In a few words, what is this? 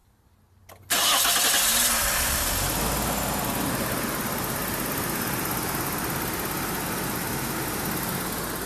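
car engine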